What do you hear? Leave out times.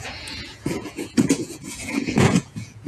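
Latches of a hard plastic rifle case being unsnapped one after another.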